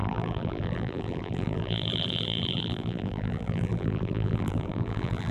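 Three-cylinder diesel tractor engine of a Sonalika DI 42 running steadily at low speed, heard close to the engine as a dense rapid low pulsing. A short high-pitched whine sounds for about a second, starting around one and a half seconds in.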